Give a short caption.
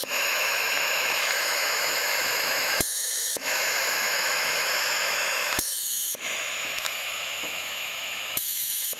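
Compressed air hissing through valves that regulate the pressure in a balloon.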